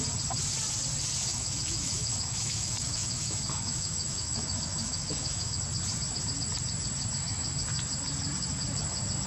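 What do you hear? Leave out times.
Steady chorus of insects, crickets or cicadas, holding two constant high pitches throughout, over a low rumble.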